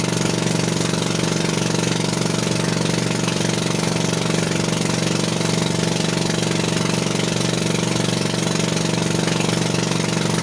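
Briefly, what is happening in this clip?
A motorized outrigger boat's engine running at a constant speed, with a steady hiss of wind and water rushing past the moving boat.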